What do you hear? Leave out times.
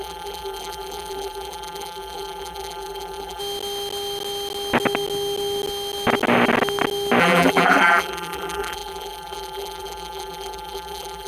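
Piper Lance's engine and propeller drone in climb, heard through the cockpit intercom as a steady hum of a few fixed tones.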